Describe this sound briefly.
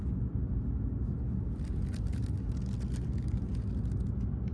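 Steady low rumble of a Shinkansen bullet train's cabin in motion, with scattered short crinkles and rustles of plastic wrapping and paper as a bento and its chopsticks are unwrapped.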